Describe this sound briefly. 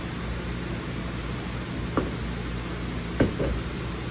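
Steady low room hum, like a running fan, with a handful of sharp clicks and knocks as gaming-chair parts are handled during assembly.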